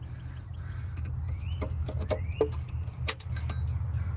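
Scattered clicks and light knocks from hands working the distributor cap and plug wires on an old inline-six engine, with a sharper click about three seconds in. Two short rising chirps sound about two seconds in, over a steady low hum.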